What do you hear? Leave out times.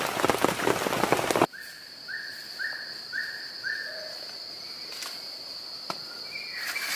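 Tropical forest ambience.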